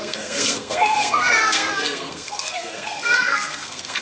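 Several young children's voices talking and calling over one another, high-pitched with rising glides, and some paper rustling from gift bags being unpacked.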